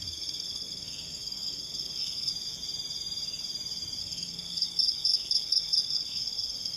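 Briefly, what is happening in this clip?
Tropical forest chorus of insects and frogs.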